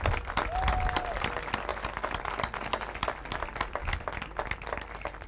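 Large audience applauding: many hands clapping in a dense, steady patter.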